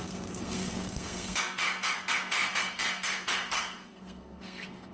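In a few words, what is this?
hammer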